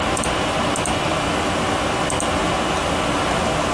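Computer mouse clicking: three quick pairs of clicks in the first two and a half seconds, over faint steady hiss.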